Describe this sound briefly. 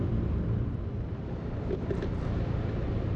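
City street traffic heard from a motorcycle: engines of motorcycles and cars running, over a steady low rumble of road and wind noise.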